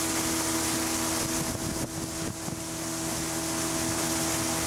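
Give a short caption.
Outboard motor of a small open boat running at a steady cruising speed, its pitch holding level, over a rush of wind and churning water from the wake.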